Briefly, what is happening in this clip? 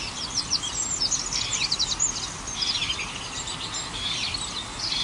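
Birds chirping and singing without a break, many short high calls overlapping into a busy chorus.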